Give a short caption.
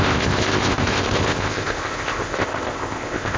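Turbocharged three-cylinder engine of a Can-Am Maverick X3 XRS side-by-side accelerating hard.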